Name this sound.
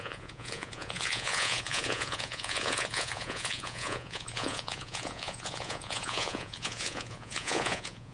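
candy wrapper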